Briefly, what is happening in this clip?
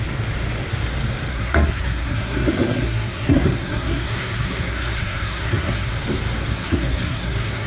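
Egg masala gravy sizzling steadily in a pan, freshly thinned with a little water.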